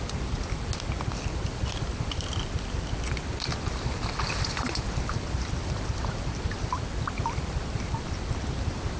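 Gill net being handled by hand at the water's edge to free a caught fish: scattered small clicks and rustles over a steady low rumble, with two sharper knocks about three and a half and four and a half seconds in.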